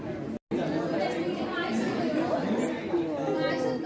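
Indistinct chatter of several students talking at once in a lab room, with no single clear voice. The sound cuts out completely for a moment about half a second in, then the chatter resumes a little louder.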